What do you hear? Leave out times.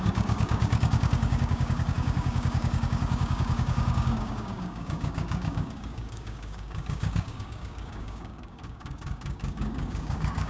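Farm tractor's diesel engine running, heard from the driver's seat while pulling a ridger.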